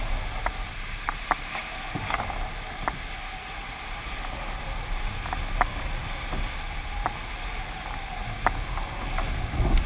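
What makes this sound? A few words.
wind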